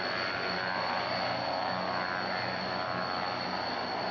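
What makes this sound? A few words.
turboprop aircraft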